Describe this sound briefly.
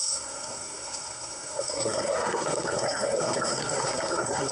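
Scuba diver breathing through a regulator underwater: short hissing inhalations alternate with two long rushes of exhaled bubbles.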